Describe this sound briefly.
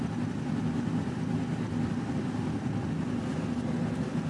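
A steady low mechanical drone with an even hum that does not change.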